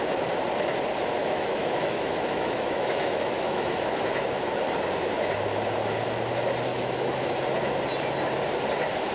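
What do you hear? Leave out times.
Interior running noise of a JR Hokkaido KiHa 40 diesel railcar with its N-DMF13HZI diesel engine: a steady rumble of engine and wheels on rail.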